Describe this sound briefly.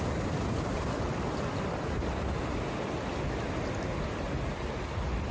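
Shallow surf washing in over a sandy beach as a steady rush, with wind rumbling on the microphone.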